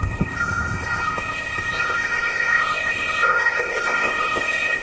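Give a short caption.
Steady rushing, rumbling noise of water and wind.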